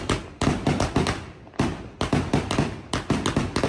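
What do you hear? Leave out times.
A 100-shot firework cake firing in rapid succession.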